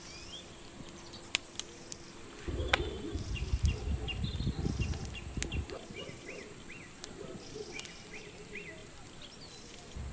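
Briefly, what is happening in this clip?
Wood campfire crackling with frequent sharp pops, while small birds chirp in short repeated phrases over a steady rush of river water.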